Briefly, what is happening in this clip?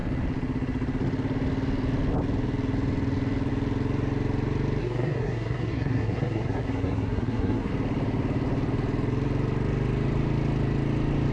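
ATV engine running as the quad is ridden over a dirt track. Its pitch drops and climbs again several times as the throttle is eased and reopened.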